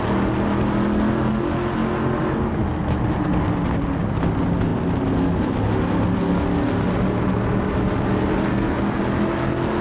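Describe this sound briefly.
An SK Light modified race car's engine, heard onboard, running steadily at low speed under a caution. Its pitch rises and falls gently as the throttle is eased on and off.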